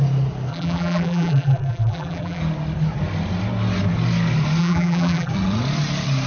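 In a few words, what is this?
race car engine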